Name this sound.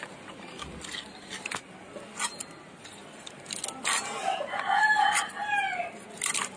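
rooster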